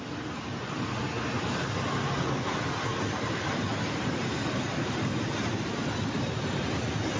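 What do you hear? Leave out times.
KAI CC 206 diesel-electric locomotive hauling a train of fuel tank wagons pulls out and rolls past at close range.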